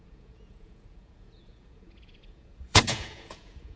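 Air Arms S510 Ultimate Sporter pre-charged pneumatic air rifle firing a single shot about three seconds in: a sharp crack that rings off briefly, followed by a fainter knock about half a second later.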